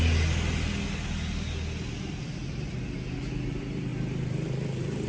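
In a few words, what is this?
motor scooter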